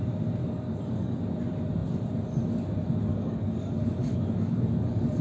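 Running noise of a moving tram heard from inside the passenger car: a steady low rumble with a faint steady tone above it.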